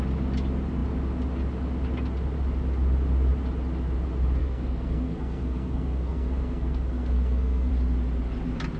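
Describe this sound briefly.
Inside the cabin of a Honda Civic Type R EP3.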